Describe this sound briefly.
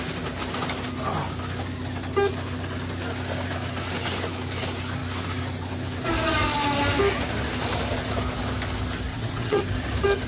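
HO-scale slot cars with small electric can motors (Mega G Plus and Super G Plus chassis) whining around the track during a race, the pitch falling now and then, over a steady electrical hum, with a few short blips.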